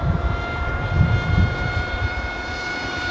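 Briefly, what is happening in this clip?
ParkZone Stryker F-27Q's electric motor and pusher propeller whining in flight.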